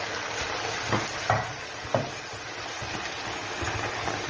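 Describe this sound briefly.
Mutton pieces sizzling in hot oil in a nonstick pan, a steady hiss.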